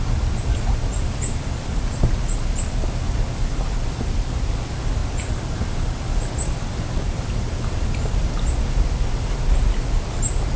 Three Pines Rd., Bear Lake, MI, USA - First Snow of Winter 2015-16
A very still Saturday afternoon. The season's first snow is lightly falling. Vehicle passes on the road beyond the house. Gentle water sounds against the north shore of Bear Lake. As heard from the top of steps leading down to water's edge. Stereo mic (Audio-Technica, AT-822), recorded via Sony MD (MZ-NF810).